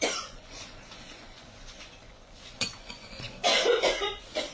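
A woman coughing in short, rough fits, once at the start and again more strongly about four seconds in. She is choking after juice went down the wrong pipe.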